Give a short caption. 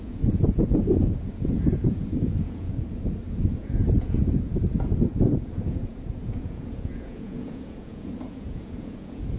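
Wind buffeting the microphone.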